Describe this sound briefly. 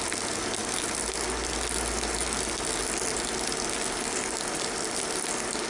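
A thin stream of hot water poured slowly and steadily from a drip kettle onto coffee grounds in a paper filter during a hand-drip pour-over, a steady soft trickle. A faint low hum comes and goes a few times.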